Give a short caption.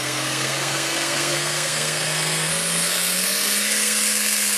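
Super Farm class diesel pulling tractor under full load on a pull.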